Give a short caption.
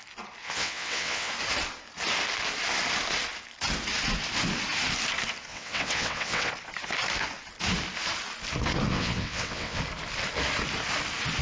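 Bubble wrap and plastic packaging crinkling and rustling as wrapped parts are handled and shifted in a cardboard box, with a few dull knocks.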